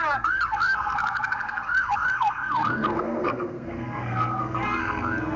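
Police car siren in a rapid yelp, its pitch sweeping up and down about three times a second. A deeper steady drone joins about halfway through.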